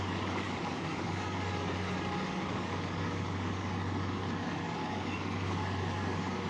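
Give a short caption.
Rice combine harvester running steadily under load as it cuts standing rice, a deep engine hum over machinery noise.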